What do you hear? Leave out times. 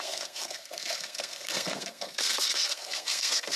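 Handling noise close to the microphone.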